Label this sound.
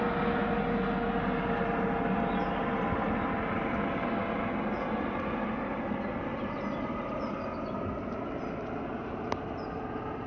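vehicle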